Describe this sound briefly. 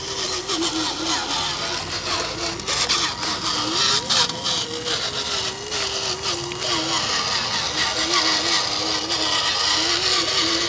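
Electric drive motor and gearbox of a homemade RC dump truck, loaded with soil, whining as it drives over rough dirt. The pitch wavers up and down with the load, and scattered clicks and knocks come through.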